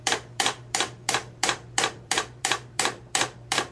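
A hammer drives a steel roll pin into a shift fork on its shift rail in a Borg-Warner T90 three-speed transmission top cover. It strikes steadily, about three metal-on-metal blows a second, each with a short ring.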